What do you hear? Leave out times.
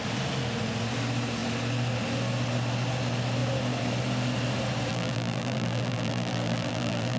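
Modified pulling tractor's supercharged engine idling at the line.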